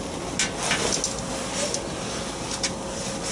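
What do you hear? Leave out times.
Small metal parts of a clutch pedal box and servo linkage being handled and fitted: scattered clicks, clinks and light knocks.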